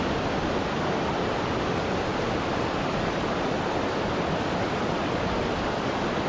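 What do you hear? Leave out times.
Steady rush of flowing water from a mountain stream and waterfall.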